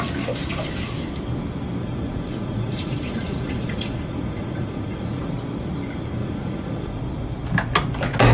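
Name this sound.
water tap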